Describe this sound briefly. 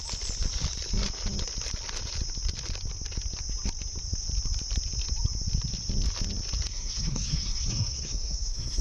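Loud, steady, high-pitched drone of insects, a cicada-like chorus, unbroken throughout. Underneath sits a low rumble with small crackles.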